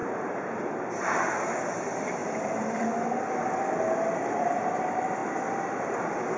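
Container freight train hauled by an EF66 electric locomotive approaching, a steady rumble with a faint whine slowly rising in pitch. A brighter hiss joins about a second in.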